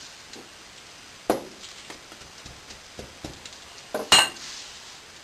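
Wooden dowel ramming water-glass core sand into a pipe: a few sharp knocks over the rustle of sand being pushed in by hand. The loudest knock comes about three and a half seconds in and rings briefly.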